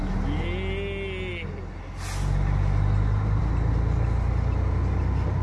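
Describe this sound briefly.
Sterling truck's Mercedes-Benz diesel engine running in the cab while driving. A brief rising-and-falling whine comes and goes.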